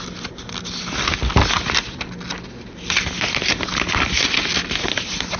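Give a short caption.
Paper pages of a booklet manual being turned and handled.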